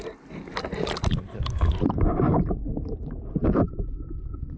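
River water splashing and sloshing as a landing net and camera are pushed into the water, with a loud splash a little before the end. After it the sound goes muffled, as if underwater, with a faint steady whine.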